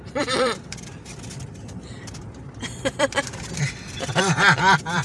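Car driving, a steady low rumble of engine and road, with people's voices coming in briefly a few times over it.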